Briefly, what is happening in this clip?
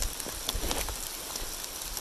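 Small open flame burning on a split stick of wood: faint crackling and hiss with scattered small ticks, over a low rumble.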